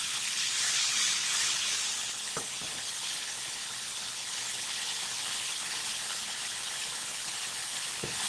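Sliced dryad's saddle mushrooms frying in olive oil in a pan, a steady sizzle with a faint tick about two and a half seconds in and another near the end.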